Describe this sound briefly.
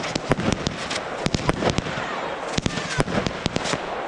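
Fireworks display being fired.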